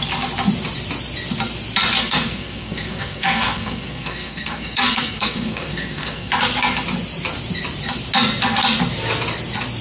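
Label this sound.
metal nuts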